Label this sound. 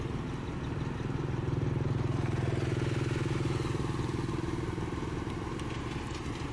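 dump truck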